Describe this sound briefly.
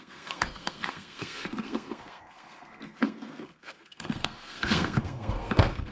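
Hard plastic tool case being slid out of its cardboard box: cardboard scraping and rustling with irregular knocks of the case.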